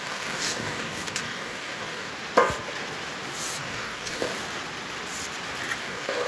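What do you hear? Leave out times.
Steady rain falling.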